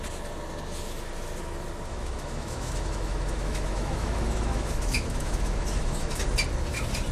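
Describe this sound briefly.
Scania CN280UB city bus heard from inside the passenger cabin.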